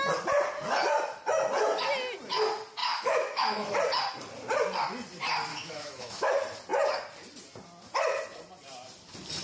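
Dog barking and whining in an excited greeting, short pitched calls coming about twice a second with a gliding squeal among them.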